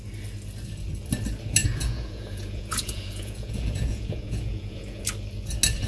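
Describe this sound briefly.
Raw chicken feet being dropped by hand into a pot of hot water, with faint light clinks and knocks scattered through, over a low steady hum.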